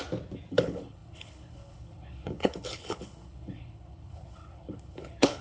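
A handful of sharp clicks and knocks from kitchen containers and utensils being handled, the loudest near the start and about five and a half seconds in.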